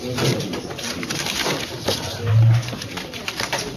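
Sheets of paper and a plastic overhead-projector transparency rustling and clicking as they are handled and slid off the projector glass. A brief low, steady sound comes about two and a half seconds in.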